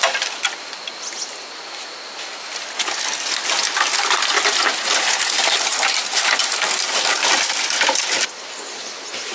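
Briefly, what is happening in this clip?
Wood being chopped by hand.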